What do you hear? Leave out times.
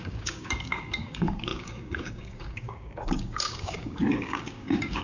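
Close-miked eating: chewing and wet smacking and slurping of tteokbokki rice cakes in sauce.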